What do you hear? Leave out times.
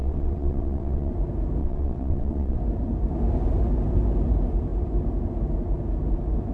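Steady low rumble of a car on the move along a paved road: engine and tyre noise heard from inside the vehicle.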